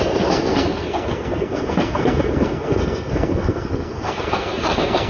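A heritage railway carriage's wheels rolling along the track, a steady rumble with an irregular clickety-clack over the rail joints and two sharper knocks about one and a half seconds in.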